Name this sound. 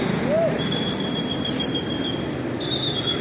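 bus engine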